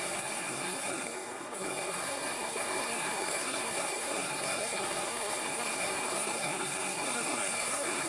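Manual lathe running while a hand-ground high-speed-steel face trepanning tool cuts dry into the end face of the spinning workpiece during a test plunge. The result is a steady scraping cutting noise with a constant hum underneath.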